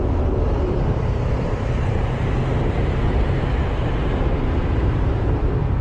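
Motorbike running steadily on the move, its engine drone mixed with wind and road rumble at an even level.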